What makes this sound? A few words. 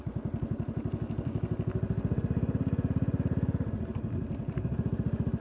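vehicle engine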